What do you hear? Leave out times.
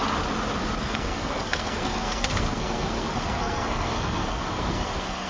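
A car driving along a street.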